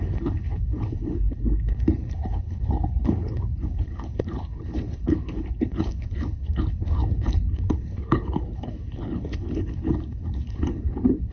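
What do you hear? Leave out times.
Close-up biting and chewing of a chunk of chalk: steady crumbly crunching with many small mouth clicks, and a few louder crunches standing out.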